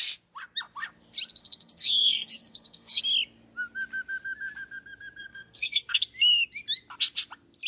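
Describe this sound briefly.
Caged murai batu (shama) singing in full 'gacor' form: a fast, varied, continuous stream of whistles, chips and quick glides with only brief pauses.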